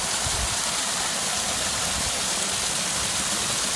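Small rock waterfall pouring into a garden pond: a steady splashing rush of water.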